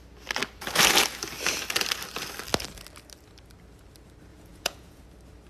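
Flexible plastic dog-treat bags crinkling as they are handled and swapped, in a few short rustles with the loudest about a second in, followed by two sharp clicks.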